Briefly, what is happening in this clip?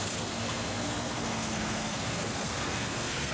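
Rail speeders (small track motorcars) running past on the rails.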